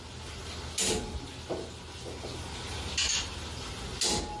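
Three sharp metal clanks, about a second in, after three seconds and near the end; the last one rings briefly. Underneath is a steady low hum.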